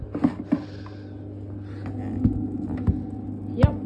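Hotpoint WD860 washer-dryer humming steadily while in sudslock, caused by overdosed detergent powder, with a few plastic knocks and clicks from its detergent drawer being handled and pulled out.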